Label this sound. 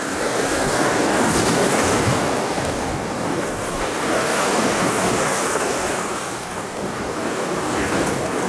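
waves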